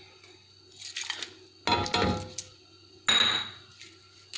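Whole spices (bay leaves, cinnamon sticks, cloves, cardamom) tipped from a ceramic bowl into a pan of frying onions, landing in three short bursts of clinks and crackles. The last burst, about three seconds in, is the loudest, with a brief ring.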